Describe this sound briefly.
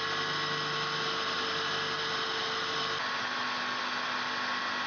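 Belt grinder running with steel held against the belt: a loud, steady hiss with a whine of fixed tones.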